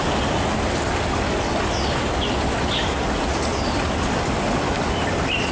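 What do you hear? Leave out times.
Steady rush of flowing stream water.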